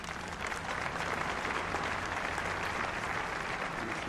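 Audience applauding: the clapping builds up over the first second, then holds steady.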